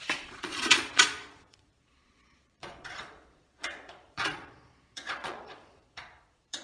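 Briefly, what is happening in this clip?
Nuts being wound on by hand inside a small, light Colorbond sheet-steel letterbox.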